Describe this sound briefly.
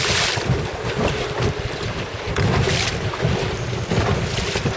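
Choppy sea water slapping and splashing against a small boat's hull in repeated swooshes, with wind buffeting the microphone and a low steady hum underneath.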